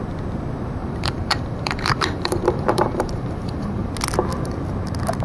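Black Lego bricks and plates clicking as they are handled and pressed together by hand: a quick run of sharp plastic clicks for about two seconds, then a short cluster of clicks a second later.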